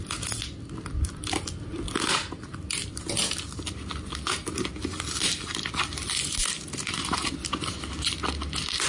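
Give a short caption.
A brown-paper parcel sealed with packing tape being torn open by hand.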